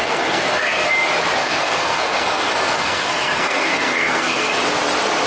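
Steady rush of churning whitewater in the channel of an Intamin river rapids ride.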